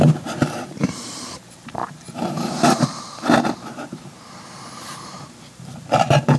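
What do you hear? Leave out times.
Windows USB device-connected chime, a few stepped tones as the freshly flashed T-Deck re-enumerates on the USB port.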